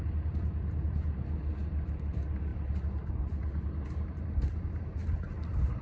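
Old-body-style Chevrolet pickup's engine idling, a steady low rumble from the exhaust that falls off near the end.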